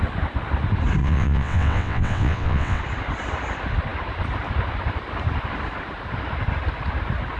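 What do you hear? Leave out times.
Wind buffeting the microphone outdoors.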